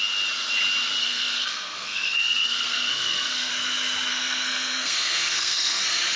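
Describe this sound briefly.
Electric hand mixer whipping liquid cream in a glass bowl.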